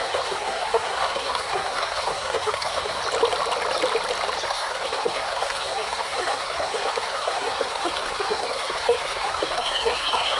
Early morning, Bird calls, Brook
Zoom H2n MS+XY
Nantou County, Taiwan, 11 June 2015